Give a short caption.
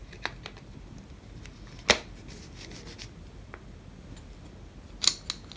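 Clicks and scraping of metal on metal as a small DC motor and a drill's gearbox housing are handled and fitted together.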